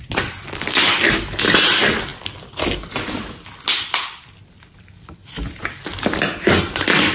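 Thick clay-mixed slime being stretched, folded and squeezed by hand, giving sticky crackling and squishing in uneven bursts, with a short lull about halfway through.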